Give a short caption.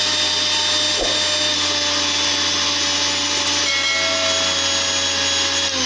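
Sujata mixer grinder's motor running at speed, blending a jar of liquid shake, with a steady high whine.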